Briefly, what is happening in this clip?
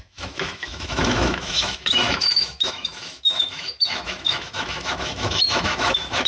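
Hand tool working a wooden board.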